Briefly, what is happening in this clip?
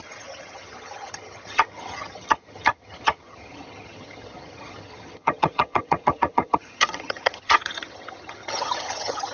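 Knife cuts on a wooden cutting board: scattered sharp taps.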